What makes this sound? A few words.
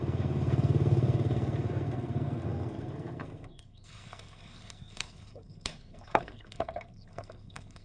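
birds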